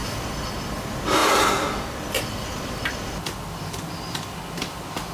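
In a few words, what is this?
room tone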